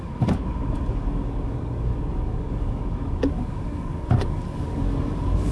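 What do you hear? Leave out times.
Mini Clubman heard from inside the cabin while driving.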